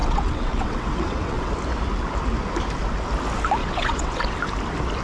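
River current flowing steadily past, a continuous rushing burble of a shallow trout stream running around the wading angler.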